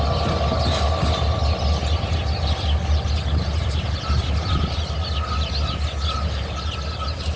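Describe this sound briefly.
Diesel locomotive running light on a shunting move: its engine drones steadily while the wheels clatter over rail joints.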